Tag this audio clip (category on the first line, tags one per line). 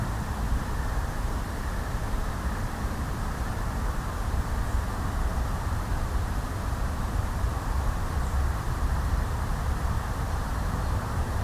Soundscapes > Nature
phenological-recording
meadow
nature
raspberry-pi